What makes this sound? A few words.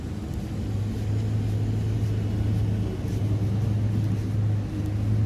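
road traffic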